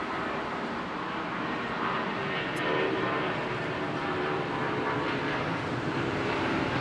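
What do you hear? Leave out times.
Twin-engine jet airliners climbing out at takeoff thrust: first a Boeing 757's engines, a dense steady jet noise with a high whine that slowly falls in pitch.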